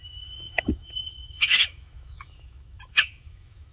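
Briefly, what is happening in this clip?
Outdoor ambience: a low rumble and a faint steady high hum, broken by a few sharp, brief calls.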